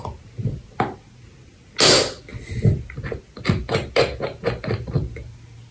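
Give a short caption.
Small objects being handled on a hard surface.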